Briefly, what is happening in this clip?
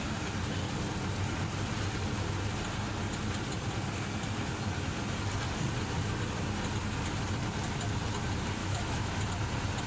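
Mack CH dump truck's diesel engine pulling a heavy load, heard inside the cab over road noise.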